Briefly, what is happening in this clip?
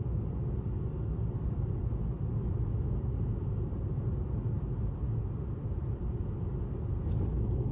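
A car driving on the highway: steady low rumble of road and engine noise.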